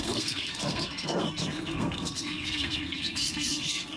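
Java sparrows chirping in an aviary: many short, high chirps from several birds, overlapping throughout.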